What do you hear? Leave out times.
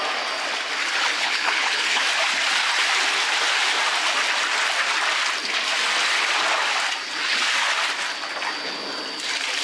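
Water from a tap or hose gushing and splashing into the steel bowl of a spiral dough mixer as it fills.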